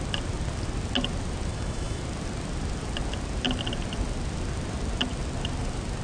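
Footballs being kicked on artificial turf: a few short, sharp knocks at irregular intervals, the loudest about a second in, over a faint low background.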